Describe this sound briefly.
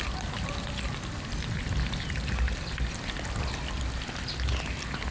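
Many cats chewing and licking raw chicken off a metal plate: a dense run of small wet clicks and smacks over a low rumble.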